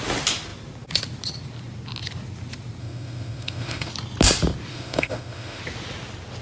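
Handling noise in a quiet room: a few sharp clicks and small ticks, the loudest a thump about two-thirds of the way in. It comes from the phone being handled close to the microphone while small white wireless earbuds are taken out and put into the ears.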